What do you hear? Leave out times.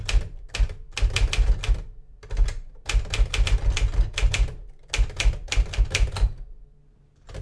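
Smith-Corona Silent-Super manual typewriter being typed on.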